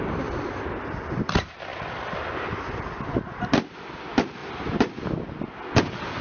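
Fireworks display: aerial shells bursting with sharp bangs, about five of them between one and six seconds in, over a continuous hiss.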